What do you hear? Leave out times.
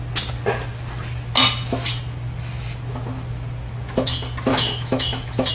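Old monkey wrench clinking against cast iron as it is picked up and set onto a nut on a century-old Chandler & Price platen press.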